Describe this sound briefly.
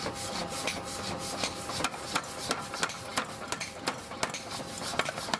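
Flywheel-driven mechanical power hammer pounding a red-hot steel block in rapid, repeated blows, with a steady machine hum underneath.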